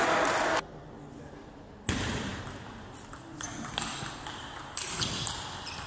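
Table tennis rally: the ball clicking off the bats and the table in an irregular series of sharp ticks, echoing in a large hall. The clicks come a few tenths of a second apart and start in the second half.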